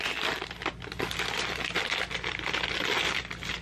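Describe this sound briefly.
Christmas wrapping paper being torn and crinkled by hand as a small wrapped gift is opened.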